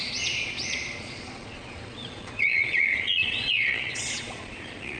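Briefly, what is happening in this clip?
Small birds chirping throughout.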